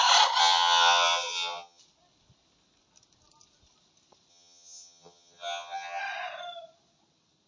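Young gamefowl cockerels crowing, cockerels that have only just begun to crow. There are two crows: a long loud one near the start that drops in pitch at its end, then a shorter, quieter one a few seconds later.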